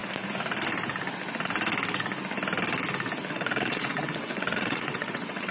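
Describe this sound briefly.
Small twin-roller crushing machine running, its geared rollers turning over a yellow mash.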